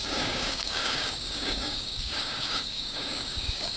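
A steady, high trill of crickets and other insects in the grass, with soft rhythmic swishing footsteps through the grass.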